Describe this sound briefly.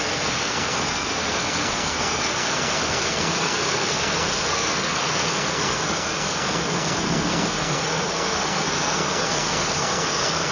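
Torrential rain pouring down, a loud and steady rushing hiss.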